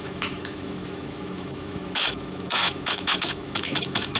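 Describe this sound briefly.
Rapid clusters of small plastic clicks and rattles as a hand blender's switch and its wires are worked loose and pulled out of the opened plastic housing.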